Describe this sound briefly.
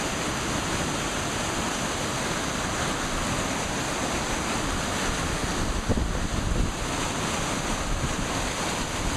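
Creek in flood: fast, churning floodwater rushing past in a loud, steady wash of noise, with wind buffeting the microphone.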